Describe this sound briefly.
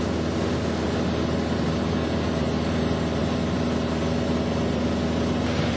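Steady drone of a jet airliner's engines and rushing air heard inside the passenger cabin, a loud even hiss over a low hum with a few steady tones.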